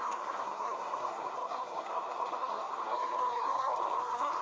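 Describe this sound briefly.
H0e model locomotive (a 2095) running with a train of freight wagons.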